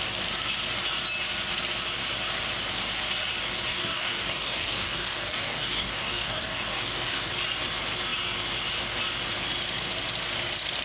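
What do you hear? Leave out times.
Wood-Mizer LT50 band sawmill running, a loud steady machinery drone with no breaks or changes.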